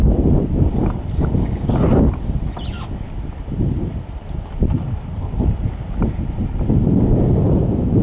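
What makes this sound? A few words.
wind noise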